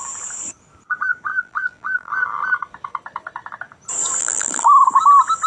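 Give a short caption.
Several zebra doves (perkutut) calling back and forth in rapid trains of short, high coos, some ending in lower dipping notes.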